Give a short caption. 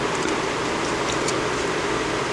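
Soft handling of a stack of 1994 Upper Deck Collector's Choice baseball cards, a card slid off the front to show the next: a few faint clicks and rustles over a steady background hiss.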